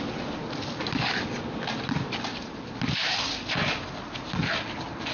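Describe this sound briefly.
Basketball bouncing on an outdoor asphalt court as players dribble.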